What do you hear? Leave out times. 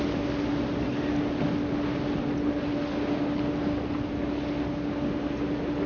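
Wooden speedboat's engine running at a steady cruising speed, a constant hum at one pitch, with a rush of wind and water noise over it.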